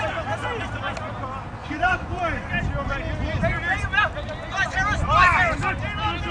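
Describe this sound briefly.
Distant shouting voices on a rugby league ground: many short calls from players and onlookers overlapping through the whole stretch, with no nearby talk.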